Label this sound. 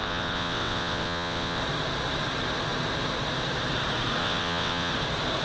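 glider airflow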